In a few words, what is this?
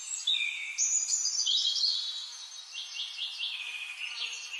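songbird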